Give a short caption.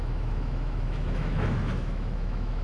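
Diesel engine of a 2017 International 4300 box truck idling steadily.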